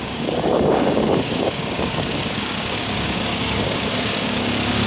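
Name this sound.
engine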